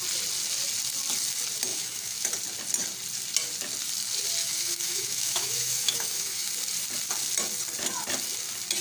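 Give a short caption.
Rice noodles with green capsicum and onion sizzling in oil in a metal kadai, stirred and tossed with a metal spoon. The steady sizzle is broken by frequent sharp clinks and scrapes of the spoon against the pan.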